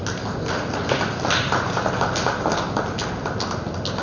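Audience clapping: a short round of scattered applause, the separate claps distinct, starting just after the beginning and dying away near the end.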